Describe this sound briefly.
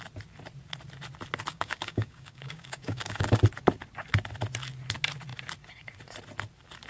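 Clear slime being stretched, squeezed and pressed by hand, making irregular soft sticky clicks and pops.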